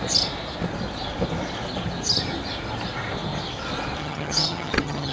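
Horse cantering on a sand arena, its hoofbeats dull and muffled, while a bird gives short chirps about every two seconds. A single sharp click sounds near the end.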